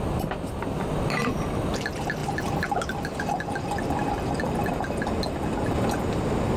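Liquid being poured, gurgling in a quick run of short blips, about three or four a second, with a few sharp clicks before it.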